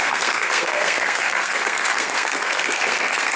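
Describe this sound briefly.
Audience applauding steadily, a dense clapping from many hands.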